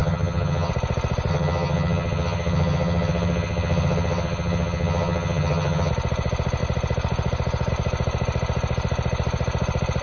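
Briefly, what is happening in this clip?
Small engine-driven water pump running steadily, pulling pond water through the skimmer and hose.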